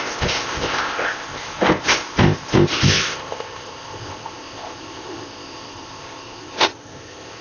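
A quick run of sharp knocks and thumps over the first three seconds, then a steady low hum broken by a single click near the end.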